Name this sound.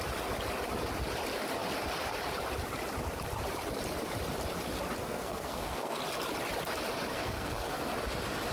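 ocean waves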